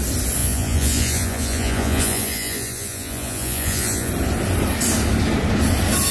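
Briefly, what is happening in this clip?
Double-stack intermodal well cars rolling past: a steady rumble of steel wheels on the rails, with high-pitched wheel squeal over it.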